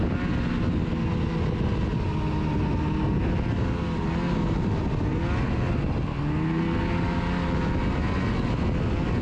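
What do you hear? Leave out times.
Snowmobile engine running at trail speed, its pitch rising and falling several times as the throttle is worked, over a steady rushing noise.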